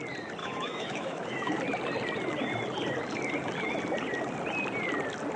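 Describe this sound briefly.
A river flowing steadily, with forest birds chirping and whistling over the sound of the water.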